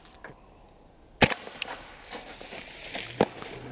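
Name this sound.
BB pistol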